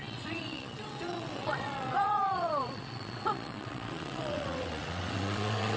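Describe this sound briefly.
Riding a motor scooter in city traffic: engine running under a steady rush of wind and road noise, with passing vehicles.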